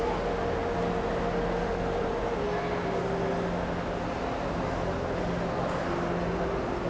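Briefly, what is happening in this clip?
Steady ambience of a crowded indoor shopping-mall atrium: a constant low rumble with a few faint held tones that shift in pitch now and then.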